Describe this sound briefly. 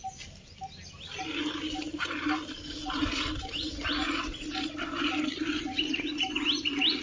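Milk squirting into a steel pot as a cow is hand-milked.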